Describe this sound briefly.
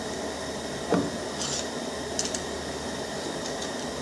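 Small clicks and taps of metal parts being handled while the brushes of a snow plow's DC pump motor are worked onto its bearing and armature.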